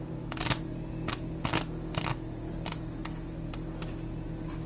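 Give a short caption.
Electric arc welding.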